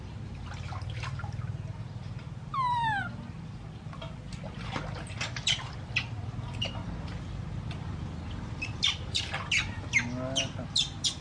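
Baby macaque giving one falling squeal a little after two and a half seconds in, amid wet hands splashing water in a steel basin; a quick run of short sharp squeaks and splashes follows, loudest near the end as it is lifted out of the water.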